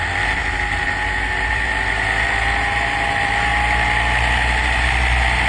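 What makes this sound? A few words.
engine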